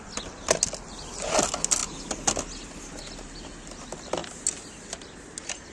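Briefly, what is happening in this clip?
Irregular sharp clicks and knocks of a plastic toy blaster being handled, its trigger and slide worked, with rustling and light thuds of the debris around it.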